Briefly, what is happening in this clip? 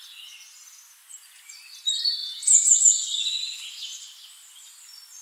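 Songbirds singing.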